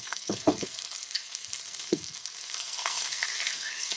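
Strip steak searing in oil in a non-stick cast-aluminium frying pan, with a steady high sizzle. In the first second come a few sharp clicks and knocks of tongs against the pan, and another about two seconds in. The sizzle grows louder about three seconds in as the steak is lifted to be flipped.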